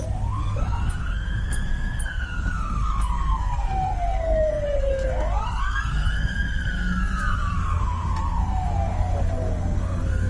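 Two emergency-vehicle sirens on a slow wail, slightly out of step, each sweep rising quickly and then falling slowly, repeating about every four to five seconds. Underneath runs the steady rumble of the engine and road noise, heard from inside a vehicle's cab. The sound cuts off suddenly near the end.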